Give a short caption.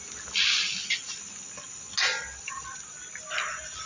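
Steady high-pitched cricket trilling, with pork curry simmering in a steel wok over a gas burner.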